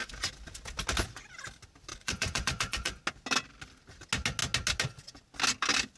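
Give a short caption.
Camper interior wall paneling being pried and torn out.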